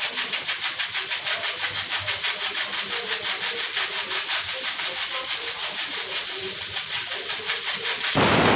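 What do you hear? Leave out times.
Aluminium pressure cooker on a gas burner hissing as steam escapes past its weight valve.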